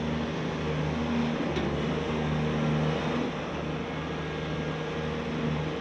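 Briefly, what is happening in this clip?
Caterpillar excavator running steadily, its diesel engine and hydraulics giving a constant low drone.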